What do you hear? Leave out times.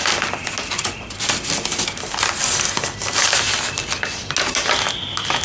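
Paper rustling and crinkling as hands handle a paper tag and the layered pages of a thick handmade junk journal, ending with a page being turned: irregular crisp rustles and small clicks.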